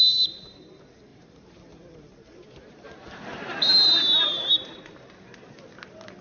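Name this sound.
whistle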